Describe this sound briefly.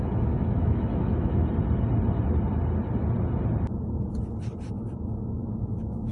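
Steady road and engine rumble inside a moving car's cabin, strongest in the low end.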